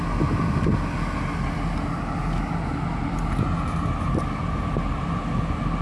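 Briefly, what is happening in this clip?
Ship engines running.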